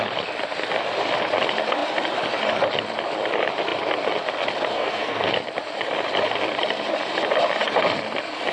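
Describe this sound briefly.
Plarail battery-powered toy train running along plastic track: a steady whirr of its small motor and gears with frequent small clicks and rattles.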